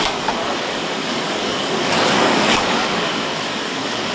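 Steady noise of a car assembly hall, with two sharp clicks about two and a half seconds apart, the first a moment in.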